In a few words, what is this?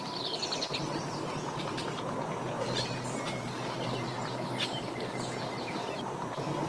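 bird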